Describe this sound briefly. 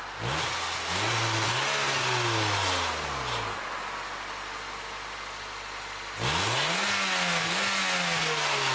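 A 1989 Toyota MR2's 4A-GE inline-four, heard at the tailpipes through a new OE-replacement exhaust, idling and free-revved while parked.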